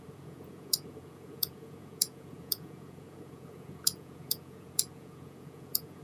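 Eight faint, sharp computer mouse clicks at irregular intervals, over a quiet room tone.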